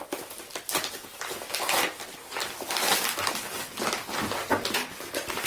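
Packaging wrap being torn and crinkled by hand, in irregular crackly rustles that are loudest about halfway through.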